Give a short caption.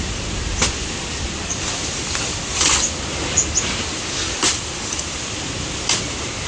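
A bolo knife chopping into a felled banana trunk.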